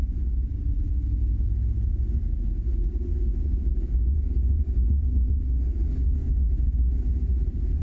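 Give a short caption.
A car driving at speed on a winding road, heard from a camera mounted outside the car: a steady, heavy low rumble of wind on the microphone and road noise.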